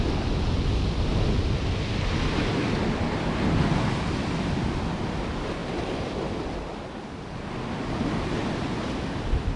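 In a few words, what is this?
ocean waves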